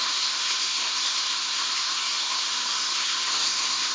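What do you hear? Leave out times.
Steam hissing steadily from a standing South African NG/G16 Garratt steam locomotive.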